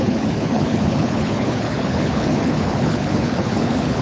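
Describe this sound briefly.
Loud rushing of floodwater mixed with wind noise on the microphone.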